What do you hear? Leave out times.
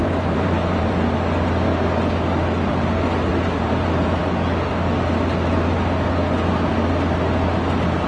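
Steady low hum and even whoosh of running cooling fans.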